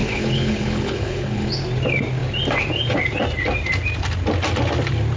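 Small birds chirping in short, scattered calls. From about two seconds in, a run of light clicks and knocks.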